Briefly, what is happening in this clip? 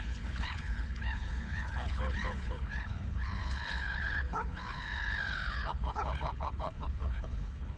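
Waterfowl on a pond calling over and over in quick runs of calls, over a steady low rumble.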